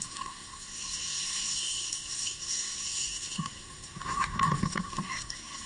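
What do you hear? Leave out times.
Scuba diver breathing underwater through a regulator.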